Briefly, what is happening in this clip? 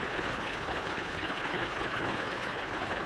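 Steady rain falling, an even hiss that holds at the same level throughout with no let-up.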